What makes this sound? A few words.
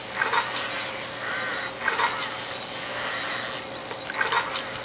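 robot toy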